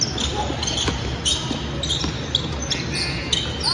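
Basketball game sounds in a hall: a ball bouncing on the court and sharp knocks from play, over a steady rumble of hall noise. A loud tone rises right at the end.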